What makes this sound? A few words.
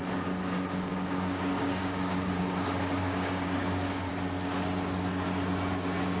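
boat engine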